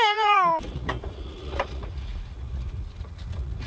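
A man's loud, warbling, wavering vocal noise for under a second, cut off suddenly. Then wind rumbles on the microphone, with faint voices in the background.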